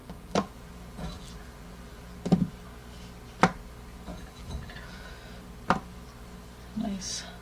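Potato wedges being set down and shifted by hand on a silicone-mat-lined metal sheet pan: a few faint, sharp taps and soft knocks at irregular intervals, the loudest about two and a half seconds in, with a light rustle near the end.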